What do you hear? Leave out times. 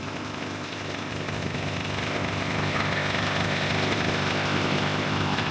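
Stiga Tornado 398 ride-on lawn tractor with its ST 450 petrol engine running as it drives up, growing louder as it comes closer.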